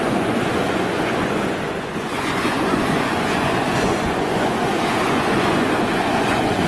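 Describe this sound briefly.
Sea waves washing and breaking close by in a steady surge that swells and eases, with wind on the microphone.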